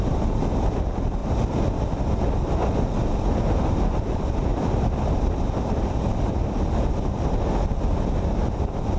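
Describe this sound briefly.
Steady wind rushing over the microphone, mixed with the road and engine noise of a vehicle travelling at highway speed.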